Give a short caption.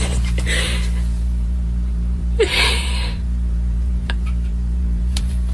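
Steady low hum with several short breathy bursts over it.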